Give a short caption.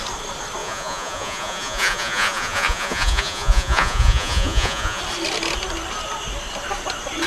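Insects chirping steadily in the background, with scattered light clicks and handling noises.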